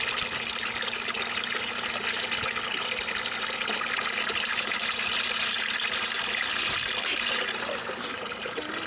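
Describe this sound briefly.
Water running steadily from a hose, trickling and splashing.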